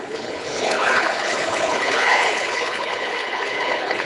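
Speech echoing in a large indoor hall, with audience chatter underneath.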